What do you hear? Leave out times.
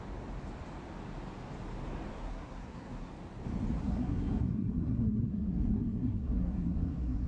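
An electric train passing close by.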